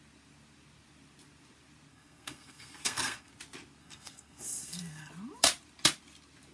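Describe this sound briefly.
A plastic paper trimmer being handled and set down on a hard surface.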